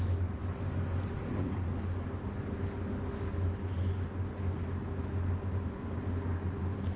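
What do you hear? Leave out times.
Steady low drone of restaurant kitchen machinery, with a constant hum tone above it. Now and then there are light taps and clinks as a knife cuts marinated chicken on a stainless steel counter.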